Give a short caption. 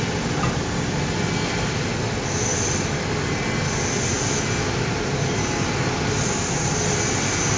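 Sany SY365H hydraulic excavator working, its diesel engine running steadily under load.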